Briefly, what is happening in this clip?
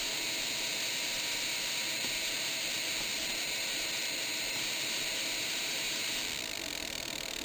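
Modified spark plug sparking continuously off a homemade 555-timer ignition circuit, a steady noise of rapid sparks.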